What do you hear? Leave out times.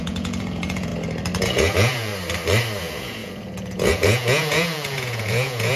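Two-stroke chainsaw, its carburettor just set to about 12,300 rpm top speed, running hard and cutting wood.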